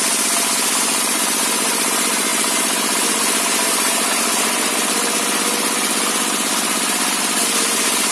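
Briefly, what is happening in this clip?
Large homemade sawmill circular saw running steadily while ripping lengthwise through a log, a loud continuous machine drone with high cutting noise that does not let up.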